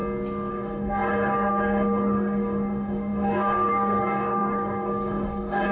Recorded the Bells from the Minster of Ulm
Ulm, Germany, 16 November 2012, ~22:00